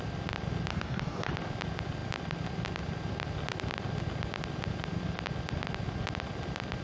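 Skyranger microlight's engine as a faint, steady low drone, with many irregular sharp clicks on top, several a second.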